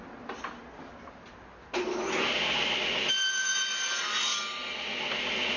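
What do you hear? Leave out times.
Table saw cutting a groove into a small square block.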